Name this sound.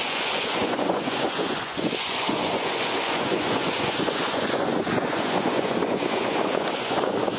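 ocean waves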